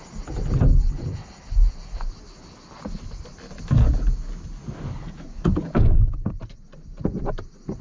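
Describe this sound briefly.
Clicks and knocks of someone getting into a 2018 Suzuki Ignis.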